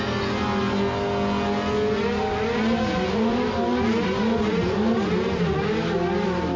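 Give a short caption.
Motorcycle engine held at high revs through a tyre-smoking burnout, the revs swinging up and down over and over.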